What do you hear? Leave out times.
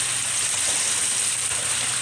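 Water splashing and churning from a swimmer's front-crawl arm strokes and kicks, steady throughout, over a faint low hum.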